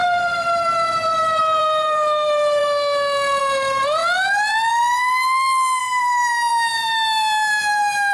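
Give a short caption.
Fire engine siren wailing in a single slow cycle.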